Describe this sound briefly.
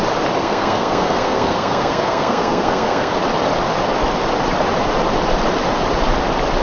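Eel River running steadily over shallow gravel riffles, an even rushing of water.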